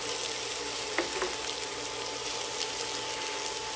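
Chicken thighs sizzling steadily in hot oil with onion and garlic in a nonstick pan as they brown, with a couple of light clicks a little over a second in.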